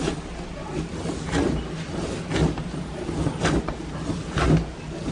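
Whole-wheat bread dough being kneaded by hand on a wooden table: a soft push-and-rub stroke of the dough against the board, repeating about once a second.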